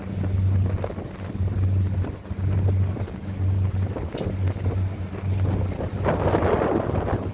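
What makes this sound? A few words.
boat engine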